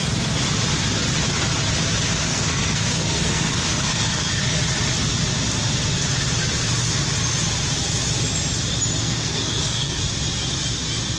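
Steady outdoor background noise: a constant low rumble with a fainter hiss over it, easing off slightly near the end.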